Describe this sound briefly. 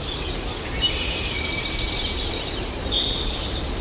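Birds chirping and trilling continuously, several songs overlapping, over a steady low background noise.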